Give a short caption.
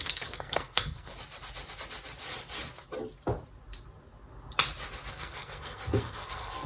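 Steady rubbing over the wooden press table as the tung-oil finish is worked into the wood.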